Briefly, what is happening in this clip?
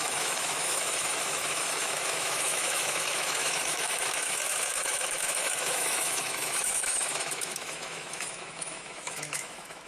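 Drill press running, its bit cutting through a thin metal disc with a rapid chattering.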